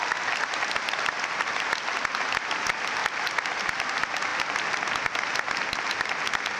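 A large crowd applauding, a steady dense clatter of many hands clapping.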